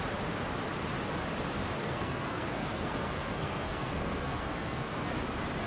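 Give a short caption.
Shallow creek water rushing over rocks, a steady loud rush with no break.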